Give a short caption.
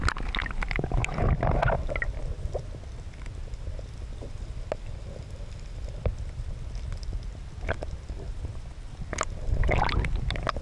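Seawater splashing and gurgling around a GoPro action camera as it goes under the surface and comes back out, with a muffled low rumble while it is underwater. There are three loud spells of splashing.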